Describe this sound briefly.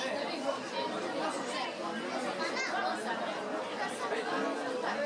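Spectators chatting, several voices overlapping.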